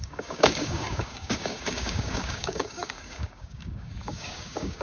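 Scuffling and thuds of two people wrestling on a snowy trampoline mat, with a sharp knock about half a second in and a few softer knocks after it.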